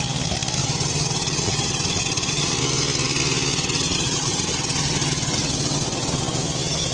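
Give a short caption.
A 7.5 HP petrol engine on a walk-behind power weeder runs steadily under load as its rotary tines till soil.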